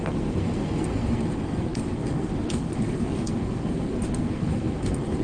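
Tarot cards being dealt and laid down on a glass tabletop: a scattering of faint clicks and taps over a steady low hum.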